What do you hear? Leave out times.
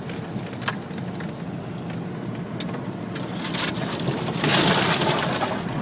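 An off-road vehicle's engine runs steadily as it crawls over a rough forest track, heard from inside the cabin.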